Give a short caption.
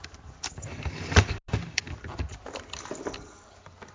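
Scattered clicks and handling knocks of plastic toy parts.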